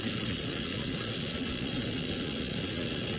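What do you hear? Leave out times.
Water poured from a bottle into the aluminium lower chamber of a Bialetti moka pot, over the steady hiss of a Coleman 400 liquid-fuel stove burning.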